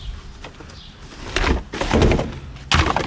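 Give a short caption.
Discarded junk being rummaged through and moved around: a few separate thunks and knocks.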